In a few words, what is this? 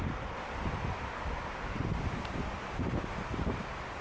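wind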